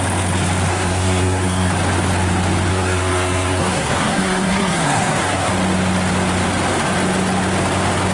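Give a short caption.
Kubota DC-70 rice combine harvester's diesel engine and threshing machinery running steadily while it cuts rice, a deep, even hum with a wavering drone above it.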